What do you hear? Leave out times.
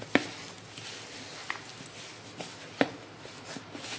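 Hands kneading a soft flour dough in a plastic bowl: faint squishing with a few light knocks against the bowl.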